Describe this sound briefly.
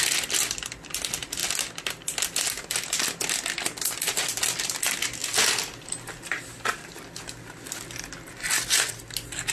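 Small GoPro mounting parts (screws, clips and mounts) clinking and rattling inside plastic zip bags as they are handled, with the bags crinkling.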